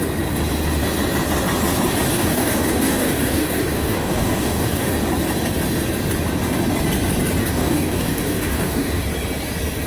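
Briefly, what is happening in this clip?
Steel gondola cars of a freight train rolling past close by: a loud, steady rumble of steel wheels on the rails, with a faint high-pitched wheel squeal.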